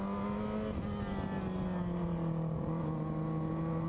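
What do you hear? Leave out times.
Motorcycle engine heard from the rider's seat while riding.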